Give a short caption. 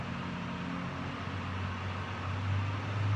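Wheel loader's diesel engine working, its pitch rising and falling as it drives into a pile of road salt and lifts a loaded bucket.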